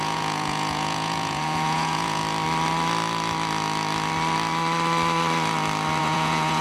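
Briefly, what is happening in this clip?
Small gasoline engine of a mini cultivator running at high speed while its tines churn up sod.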